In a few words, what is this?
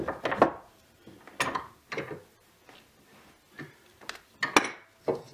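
wood gouge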